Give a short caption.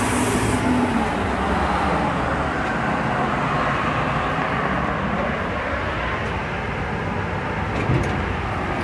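Steady road-traffic noise.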